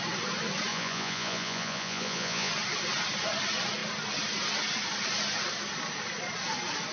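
Steady outdoor background hiss with a constant high-pitched whine; no monkey calls stand out.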